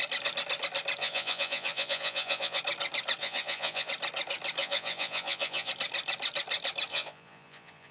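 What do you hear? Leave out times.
Fast, steady scrubbing of the inside of a Fiat 126 BIS starter motor's field-coil housing as it is cleaned of oil and dirt in cleaning fluid.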